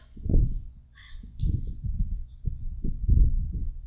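Low, muffled thumps, irregular and several a second, with a short hiss about a second in.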